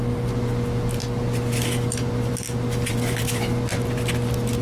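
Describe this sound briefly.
Small metal parts of an SU carburettor clicking and scraping as it is taken apart by hand.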